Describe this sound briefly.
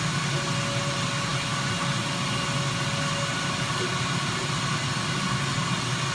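30 W air-cooled CO2 laser cutter running while cutting plexiglass: a steady whirring drone with a faint thin whine that comes and goes.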